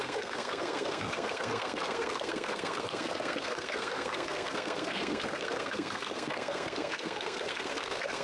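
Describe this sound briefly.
A herd of pigs eating wet slop from a trough, a steady wet slurping and chomping with no let-up.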